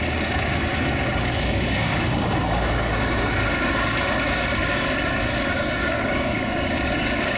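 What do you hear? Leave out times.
Diesel engine of an LDE2100 (060-DA) diesel-electric locomotive running as it approaches with a freight train, a steady drone with several tones.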